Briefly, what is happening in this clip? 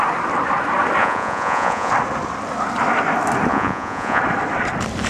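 Jet engines of Blue Angels F/A-18 Hornets flying past, a loud continuous noise whose pitch sweeps up and down as the jets pass.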